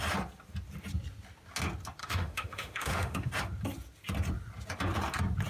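Plastic drain filter plug of an Indesit IWB5113 washing machine being twisted back and forth by hand, giving irregular clicks, knocks and scrapes. It keeps catching on something jammed inside the filter, which turns out to be hair clips.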